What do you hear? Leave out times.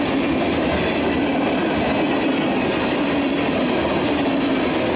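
Empty railroad tank cars of a freight train rolling past, a steady, loud rumble and rattle of steel wheels on the rails.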